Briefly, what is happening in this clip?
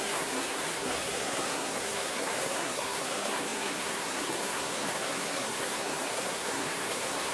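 Mountain stream rushing and spilling between mossy boulders: a steady, even rush of water.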